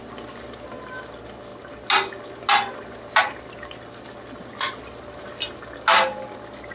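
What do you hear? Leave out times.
Metal spatula clanking and scraping against a large steel tawa while stirring fish in a watery gravy. There are about a dozen sharp clanks at irregular intervals, some ringing briefly.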